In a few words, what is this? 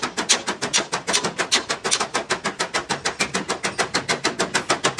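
tapping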